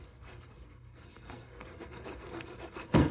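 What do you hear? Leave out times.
Cotton rag rubbing and rustling over a wet leather holster as excess acrylic finish is wiped off.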